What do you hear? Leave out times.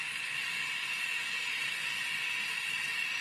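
Gas brazing torch flame hissing steadily as it heats the copper refrigerant-line joints on a refrigerator compressor to unbraze the pipes.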